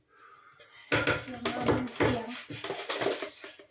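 Groceries being handled on a kitchen counter: about a second in, a run of sharp knocks and clatter as packages are moved and set down, fading out near the end.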